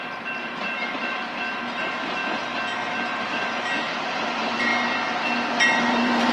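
Approaching diesel freight train led by a GE C44-9W locomotive, its running noise growing steadily louder as it nears a grade crossing. The locomotive horn sounds in several blasts in the second half, getting louder, over the crossing bell ringing throughout.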